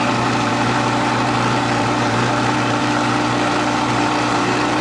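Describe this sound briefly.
Audi R8's naturally aspirated V10 idling steadily through a freshly fitted titanium valved aftermarket exhaust.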